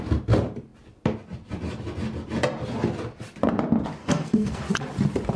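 Packing tape on a large cardboard box being cut open with a small hand tool, then the cardboard flaps pulled and bent open: irregular scraping, rubbing and short knocks.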